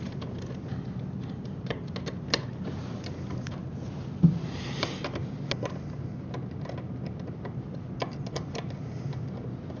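Scattered light metal clicks and taps of cap screws being set into the bolt holes of a linear-guide table and snugged with Allen keys, irregular, with one sharper click about two seconds in.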